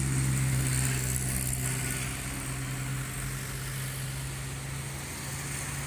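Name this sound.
truck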